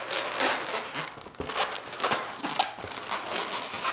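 Inflated latex modelling balloons squeaking and rubbing against each other as two bubbles are twisted together, a run of irregular short squeaks and scrapes.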